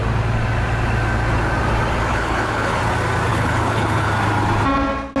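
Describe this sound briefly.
Car-transporter truck running with a steady low hum.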